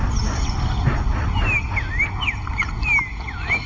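Birds calling: a run of short whistled chirps, each sweeping down or up in pitch, repeating from about one and a half seconds in, over a low steady rumble.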